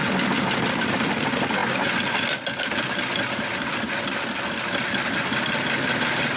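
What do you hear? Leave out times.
The small electric motor of a washMATIC toy washing machine running steadily, turning the drum with a whir.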